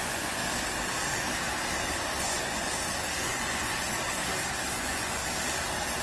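Gas torch hissing steadily as its flame blows through a Yamaha QT50 two-stroke muffler, burning out the carbon that clogged it.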